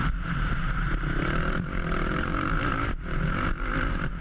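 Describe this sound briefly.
Racing quad's engine at full racing pace, heard from on board, its revs rising and falling again and again, with brief drops as the throttle is shut and reopened.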